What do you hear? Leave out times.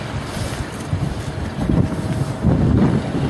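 Wind buffeting the microphone over a low steady rumble.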